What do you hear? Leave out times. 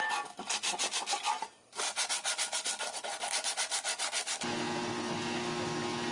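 Quick back-and-forth strokes of sandpaper rubbing on the steel body of a toy truck cab.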